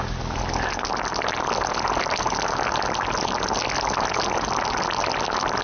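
Mutton mince in a tomato and white-wine sauce simmering uncovered in a frying pan on low heat, with a dense, steady bubbling and popping that starts about half a second in. It is being left to reduce until only its oil and fat remain.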